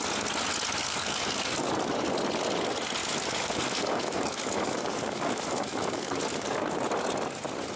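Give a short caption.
Vought F4U Corsair's Pratt & Whitney R-2800 radial engine running at low taxi power, its propeller turning, as the fighter rolls past.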